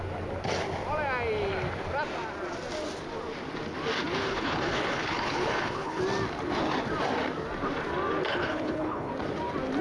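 A snowboard scraping and hissing over snow, with faint distant voices calling out now and then. Two sharp knocks stand out, about half a second in and near the end.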